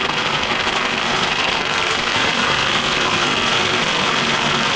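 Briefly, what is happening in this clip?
Petrol lawnmower engine running while the mower is pushed through long grass.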